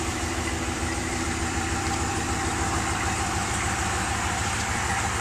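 2011 Ram 1500 pickup's engine idling steadily, an even low running sound.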